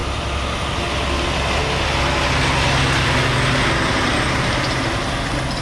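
Diesel semi-truck pulling a tanker trailer as it drives past close by: a low engine hum and tyre roar that grow louder toward the middle of the pass and ease slightly after.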